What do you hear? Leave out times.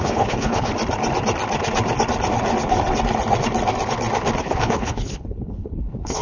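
Anchor windlass hauling anchor chain in over the bow roller.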